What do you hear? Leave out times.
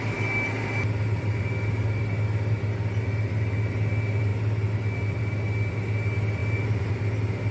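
Articulated four-wheel-drive tractor's engine running steadily under load while pulling a vertical tillage tool, heard from inside the cab as a loud, even low drone with a thin steady high whine.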